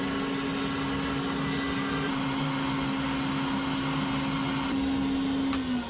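Record-cutting lathe's vacuum suction running during a test cut: a steady hum over an airy hiss. Shortly before the end the hum slides down in pitch and the sound starts to fade.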